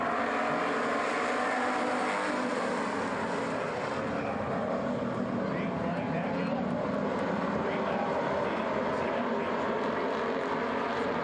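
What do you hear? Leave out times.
A pack of WISSOTA Street Stock race cars running at speed on a dirt oval: a dense, continuous mix of several V8 engines at high revs.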